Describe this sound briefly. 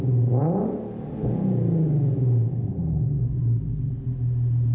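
Nissan 370Z Nismo's 3.7-litre V6 through an AAM Resonated Short Tails axle-back exhaust, warmed up.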